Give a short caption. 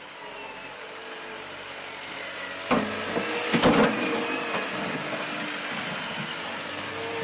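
Engine of a large truck running steadily as it works along a snowy street.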